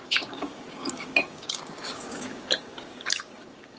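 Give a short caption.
Close-miked chewing of fried food: wet mouth clicks and small crunches scattered throughout.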